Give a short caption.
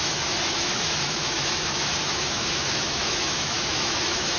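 CNC router spindle cutting a wood door panel: a loud, steady hiss with a low steady hum beneath it, unchanging throughout.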